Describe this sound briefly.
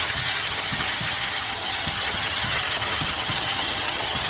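Sliced peppers and potatoes sizzling steadily in olive oil in a frying pan, with a wooden spatula scraping and stirring them against the pan.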